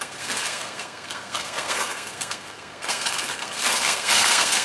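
Thin plastic gloves from a hair-dye kit rustling and crinkling as they are pulled onto the hands, louder near the end.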